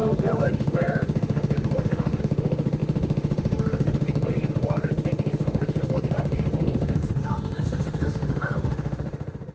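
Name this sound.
boat engine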